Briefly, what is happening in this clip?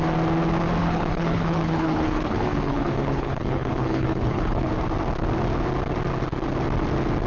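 Honda S2000's four-cylinder engine heard from inside the cabin, running hard at speed, its pitch stepping up and down with throttle and gear changes, over a steady hiss of wind and road noise.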